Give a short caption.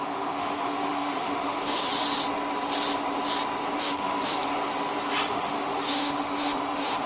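Airbrush hissing in short bursts during light spray passes of paint.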